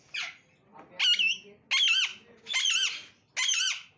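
A parakeet calling: five loud, harsh screeches, the first a quick falling sweep, then four calls that rise and fall in pitch, a little under a second apart.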